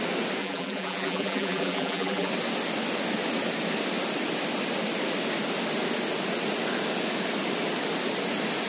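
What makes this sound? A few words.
creek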